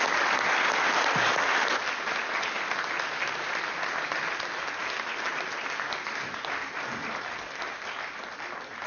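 Applause from a small group of people clapping: loud for about two seconds, then dropping off sharply and thinning out, fading gradually to nothing near the end.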